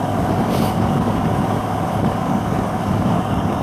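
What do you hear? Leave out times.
Motorcycle engine running at road speed under a steady rush of wind noise.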